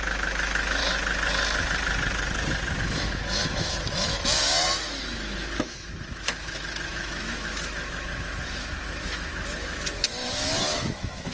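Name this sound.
engine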